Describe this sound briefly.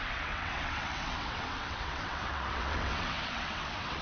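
Cars passing one after another on a wet road, their tyres hissing as each one swells up and fades away, over a low rumble.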